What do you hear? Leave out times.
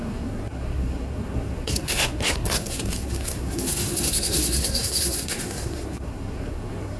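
Small plastic cup sequins dropped and scattered onto a table strewn with makeup powder.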